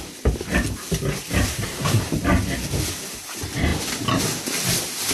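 Heavily pregnant sow grunting in short, repeated grunts, two or three a second, as she moves restlessly about her pen. This is the agitated nesting behaviour of a sow about to farrow.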